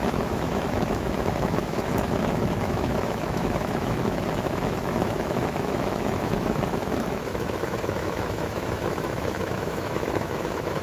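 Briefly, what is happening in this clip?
Sudden rain shower falling steadily, a dense even hiss of raindrops on surfaces.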